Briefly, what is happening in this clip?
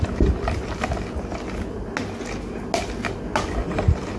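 A spoon stirring a wet dough mixture in a plastic bowl, with irregular clicks and taps as it knocks against the bowl, over a low steady hum.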